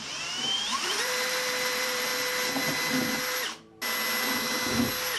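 Electric drill spinning up with a rising whine, then running steadily as it bores a row of small holes through the side of an old suitcase. It stops briefly about three and a half seconds in and again near the end, starting again each time.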